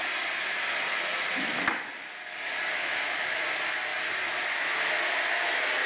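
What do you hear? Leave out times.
Multi-blade rip saw running, a steady loud whine of the spinning blades and feed belt.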